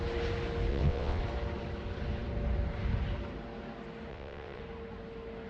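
Helicopter flying overhead: steady rotor and engine noise with a steady whine, growing a little fainter in the second half.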